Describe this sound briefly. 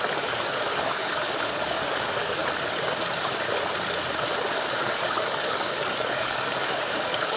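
Water of a small rocky stream pouring down over stones in a little cascade, a steady rushing.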